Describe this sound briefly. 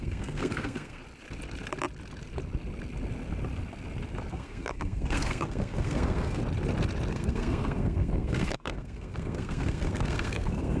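Mountain bike descending a dirt trail at speed: wind noise on the microphone over the rumble of tyres on dirt, with frequent knocks and rattles from the bike as it hits bumps.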